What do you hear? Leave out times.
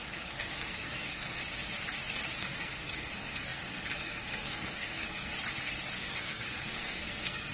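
Steady rain.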